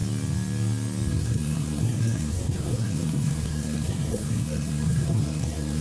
R. Maj. Sertório - Vila Buarque, São Paulo - SP, Brasil - Piezo em baixo da terra com água (3 minutos)
Água sendo jogada sobre a terra, com piezo enterrado.
- Vila Buarque, São Paulo - SP, Brazil, 21 June 2018, 11:00